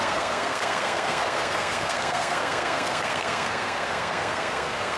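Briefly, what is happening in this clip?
Fountain water splashing and rushing steadily.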